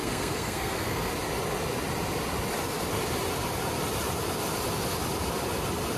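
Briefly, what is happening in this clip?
Fast river water rushing steadily through the Eisbach standing surf wave, a constant heavy rumble of white water with no breaks.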